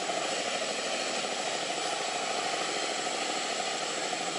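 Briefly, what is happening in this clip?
Steady outdoor background noise, an even hiss with a thin, high, steady tone above it.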